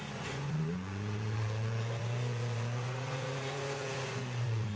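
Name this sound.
vehicle engine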